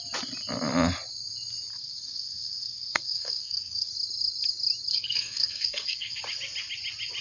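Insects chirring steadily in a high, pulsing band, joined about five seconds in by a second, faster trill a little lower in pitch. A few light clicks and knocks, and one brief louder noise about half a second in.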